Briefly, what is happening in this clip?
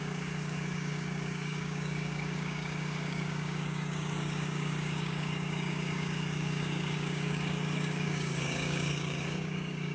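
Honda GX630 V-twin engine running steadily, driving the trailer's pressure-washer pump.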